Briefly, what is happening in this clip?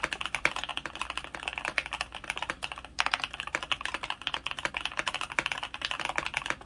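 Fast continuous typing on a KBD67 Lite mechanical keyboard with lubed C3 Tangerine 67g linear switches, a polycarbonate plate, PE foam mod and PBT keycaps.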